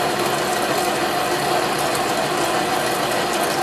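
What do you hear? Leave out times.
Metal lathe running under power, single-point cutting a thread on a steel shaft: a steady mechanical whir with a ringing tone.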